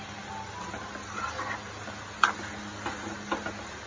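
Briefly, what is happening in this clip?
A steel slotted spoon scraping and clinking irregularly against an aluminium pot while stirring prawns in a tomato and onion masala, which sizzles gently. A steady low hum runs underneath.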